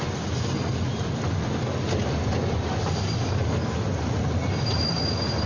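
Train running on rails, a steady rumble of wheels on track, with thin high wheel squeals a little past halfway and again near the end.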